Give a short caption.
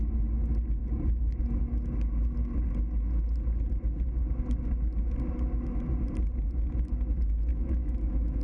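Wind buffeting the microphone on a fast mountain-bike descent, under a steady hum from the tyres rolling on asphalt that slowly rises in pitch as speed builds.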